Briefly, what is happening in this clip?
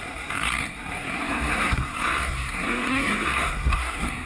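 Dirt bike engine running under load as it is ridden over rough ground, its revs climbing and dropping again and again as the rider works the throttle and gears, with heavy low rumble on the microphone and rattle from the bike over the bumps.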